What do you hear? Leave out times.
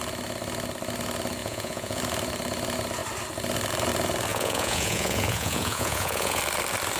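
Small electric toy motor and gearbox running on high voltage from a bench power supply, giving a steady mechanical hum.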